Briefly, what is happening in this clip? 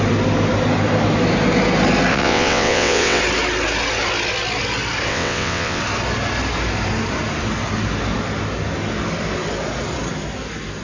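Boeing 777 freighter's twin jet engines at takeoff power as it rolls down the runway and climbs away.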